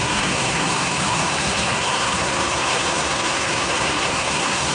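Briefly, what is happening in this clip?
Maize crusher running steadily while grinding dried maize.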